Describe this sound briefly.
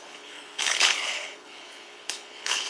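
Brown paper takeout bag rustling and crinkling as hands dig into it and pull out a paper-wrapped item, in several short bursts.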